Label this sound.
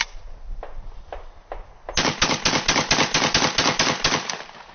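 shotgun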